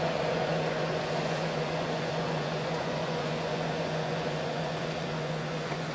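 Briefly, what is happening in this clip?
Electric aircraft tow tractor's drive motor running as it moves a plane held by its nose wheel, over a steady low hum.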